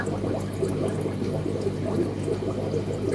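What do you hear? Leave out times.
Steady bubbling and gurgling of water over a low, steady hum.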